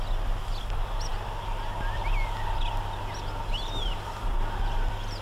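Birds calling and chirping in open meadowland, short scattered chirps and a few arching calls, over a steady hiss and a low hum.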